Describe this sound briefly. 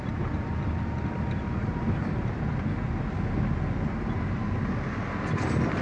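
A car driving slowly on a paved road, heard from inside the cabin: a steady low rumble of engine and tyres.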